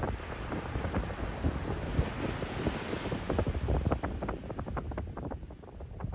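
Atlantic Ocean waves breaking on a sandy beach, the whitewater rushing up the shore and swelling to its loudest about three seconds in before easing near the end. Wind buffets the microphone in short gusts over the surf.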